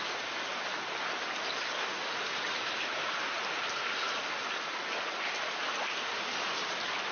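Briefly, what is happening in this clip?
Steady rain.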